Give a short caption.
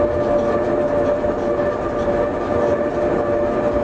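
Pilatus Railway electric rack railcar climbing, heard from inside its driver's cab: a steady whine with fainter higher overtones over a continuous rumble.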